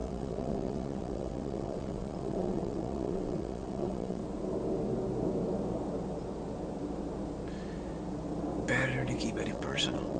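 A man's voice talking low and indistinctly, muffled, over a steady low hum, with a clearer burst of speech near the end.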